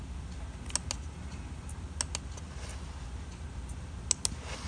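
Computer mouse clicking: three pairs of quick, sharp clicks, about a second in, past the two-second mark and near the end, over faint room tone.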